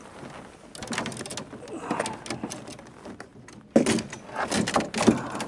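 Fishing rods clacking against one another and against the boat as one is picked out of a bundle lying on the deck. The sound is a run of sharp knocks and rattles that starts about half a second in and gets louder and busier in the second half.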